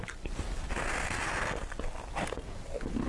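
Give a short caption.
Close-miked biting and chewing of a slab of frozen foam ice: dense, crackly crunches, bite after bite, with no pause.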